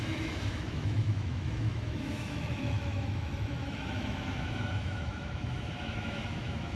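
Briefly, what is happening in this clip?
Container freight train wagons rumbling past on the rails with wheel noise and thin squealing tones.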